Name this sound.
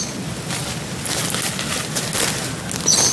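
footsteps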